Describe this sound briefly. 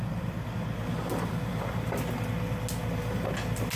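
Tracked excavator's diesel engine running steadily under hydraulic load while its tree-shear head works on a trunk, with several sharp cracks of splitting wood.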